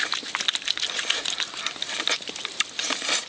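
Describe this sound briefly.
Close-up squelching and smacking of bare hands rubbing chili paste into boiled whole chicken, a dense, irregular run of sticky clicks and crackles.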